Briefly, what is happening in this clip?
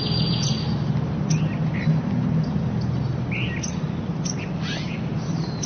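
Birdsong.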